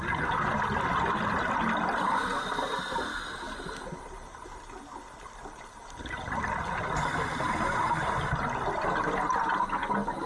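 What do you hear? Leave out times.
A scuba diver breathing through a regulator underwater.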